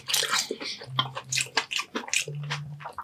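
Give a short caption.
Close-miked wet chewing and lip-smacking of a mouthful of baked fish and rice, many quick smacks and clicks.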